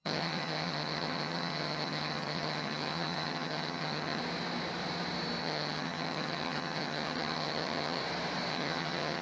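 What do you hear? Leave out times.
Blown film extrusion line with an online rotogravure printing unit running steadily: an even mechanical drone of motors, blower and rollers.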